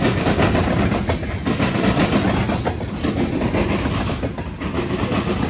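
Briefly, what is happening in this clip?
Norfolk Southern freight train's cars rolling past close by, wheels clattering on the rails.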